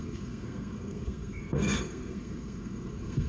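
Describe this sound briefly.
Kitchen knife chopping through sheets of fish cake and knocking on a wooden cutting board: four separate knocks.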